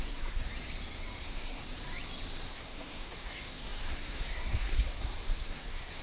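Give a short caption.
Outdoor ambience.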